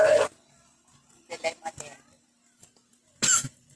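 A person coughing twice, once at the start and again about three and a half seconds in, with faint voices between.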